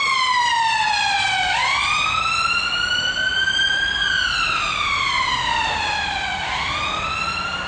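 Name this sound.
siren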